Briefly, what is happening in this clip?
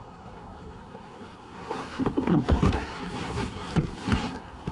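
Soft-sided suitcase being lifted and shoved into an SUV's cargo area: a run of dull thumps and scuffs.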